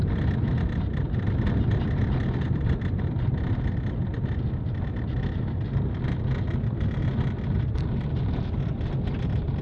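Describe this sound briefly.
Car driving along a dirt road, heard from inside the cabin: a steady low engine and tyre noise with many small clicks and rattles from the rough surface.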